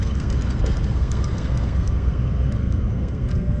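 Steady low outdoor rumble on open water, with faint scattered light ticks.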